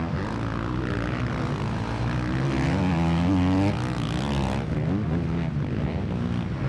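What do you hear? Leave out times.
Several motocross dirt bikes racing. Their engines rev up and drop back again and again as the riders shift and work the throttle through the track, with a few louder moments as bikes pass close.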